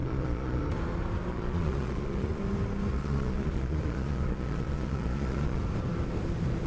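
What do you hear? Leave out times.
Kawasaki ZX12R's inline-four engine running under way.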